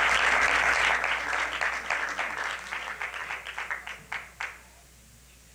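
Congregation applauding: many hands clapping at first, thinning to a few scattered claps that stop about four and a half seconds in.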